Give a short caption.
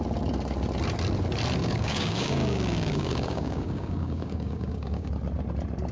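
Two vintage motorcycles racing on sand, their engines growing louder as they approach.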